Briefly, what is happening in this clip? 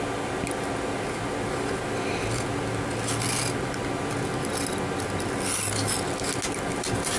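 Tamiya masking tape being wrapped and pressed by hand around a small plastic model part: soft rubbing.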